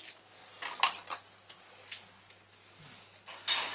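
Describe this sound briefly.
Scattered metallic clinks and knocks as a small electric motor and its metal fittings are handled in a wooden frame.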